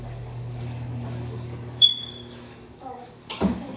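A door latch clicks sharply with a brief high ring about halfway through, over a steady low hum.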